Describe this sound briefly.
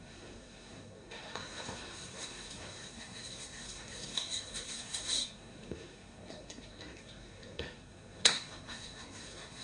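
Kitchen knife blade being stroked back and forth over a wet water stone during rough grinding: a steady rasping scrape with each pass. A few sharp clicks of the blade against the stone or its holder stand out.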